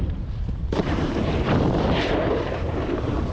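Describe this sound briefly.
Wind buffeting a body-mounted action camera's microphone as a snowboard rides down the slope, with the board scraping and hissing over the snow under a steady low rumble.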